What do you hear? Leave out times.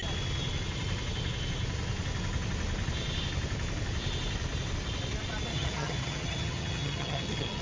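Motorcycle engine and wind noise while riding in traffic, loud and low.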